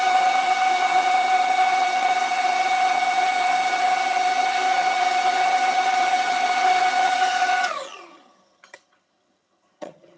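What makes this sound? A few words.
hair dryer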